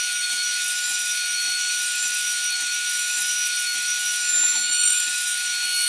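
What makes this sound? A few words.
CNC router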